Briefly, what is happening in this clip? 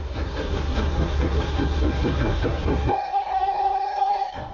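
Small steam tank locomotive working a train with its exhaust chuffing, sounding three long blasts on its whistle, each a steady high note.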